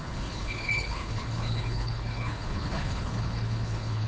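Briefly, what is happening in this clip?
Street traffic: a steady low rumble of road vehicles.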